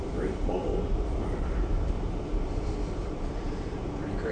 Man briefly emerges from anesthesia, Memorial Hermann Hospital, Houston, Texas
My father sleeps after an operation; snores, wakes up, says some stuff, falls asleep and snores some more. Whirring machines, people talking...
Tascam DR100 MK-2 internal cardioids
TX, USA, July 2012